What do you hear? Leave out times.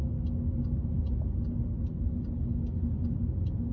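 Car cabin noise while driving: a steady low road-and-engine rumble with a constant hum.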